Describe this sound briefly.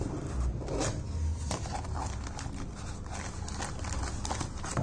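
Plastic packaging crinkling and rustling as hands handle and unwrap it, with cardboard box flaps handled.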